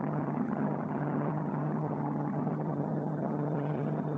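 Steady explosion rumble from the sound track of archival nuclear-blast footage, starting abruptly a moment in.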